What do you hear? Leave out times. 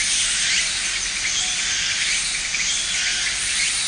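Steady, dense high-pitched hiss of natural outdoor background sound, with a few faint short chirps scattered through it.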